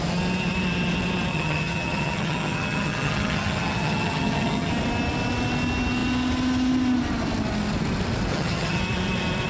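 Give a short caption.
Single-speed IAME KA100 two-stroke kart engine at race pace.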